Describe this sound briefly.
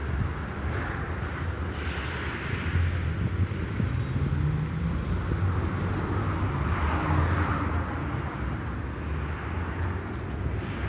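Steady city street noise: road traffic running in the background, with a low rumble throughout.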